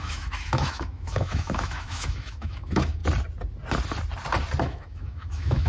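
Paper and card being handled: a photocard set and its paper sleeve are taken out of an album case and the photobook's glossy pages are turned, giving a string of short rustles and light taps.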